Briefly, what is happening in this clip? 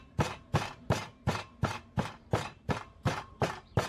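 Wooden pestle pounding turmeric, lemongrass, shallots and leaves in a wooden mortar.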